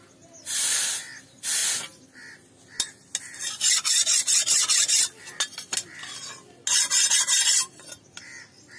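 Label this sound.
quenching steel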